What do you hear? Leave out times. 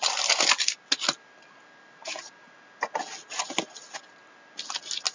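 A cardboard trading-card box being handled and opened, with scattered clicks, taps and scrapes.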